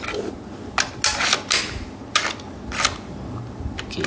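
Sharp plastic clicks and clacks from a toy gel-ball blaster pistol as its magazine is pushed into the grip and released with the release button. A string of separate clicks, the two loudest about a second and a quarter in and half a second later, with a small cluster near the end.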